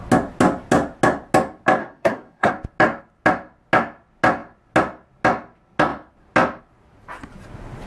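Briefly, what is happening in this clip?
Small hammer tapping walnut plugs into screw holes in a wooden rail.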